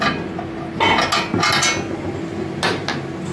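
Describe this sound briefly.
Metal clicks and clinks of screws and a steel circuit-breaker enclosure being handled, with fast runs of small ticks as a cover screw is worked.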